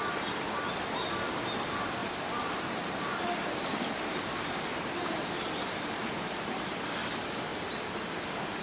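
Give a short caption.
Steady rush of running water, with faint short high chirps now and then.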